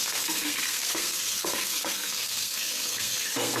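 Sliced onions sizzling steadily in hot oil in an aluminium pressure cooker pot, with a few light knocks between about one and two seconds in.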